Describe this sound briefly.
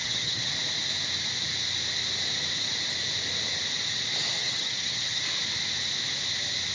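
Steady, high-pitched insect chorus droning unbroken at one pitch.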